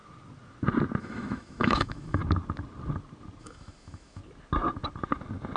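Close handling noise as a spoon is wiped with kitchen roll and cutlery is handled: rustling and scraping with sharp clicks, in two spells starting about a second in and again near the end, with the loudest click about two seconds in.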